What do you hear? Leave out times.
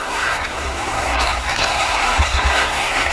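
Racing kart engine heard from on board, revving up and down through the corners, its pitch rising and falling again and again, with other karts running close by. A heavy wind rumble lies under it.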